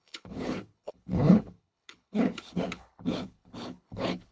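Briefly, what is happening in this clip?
A chalky piece drawn across the paper face of a sheet of drywall, writing letters in many short, scratchy strokes with brief pauses between them.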